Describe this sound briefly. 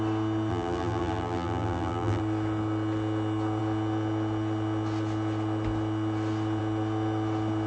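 Household ultrasonic cleaner running with coins in its water tank: a steady electrical hum with several overtones.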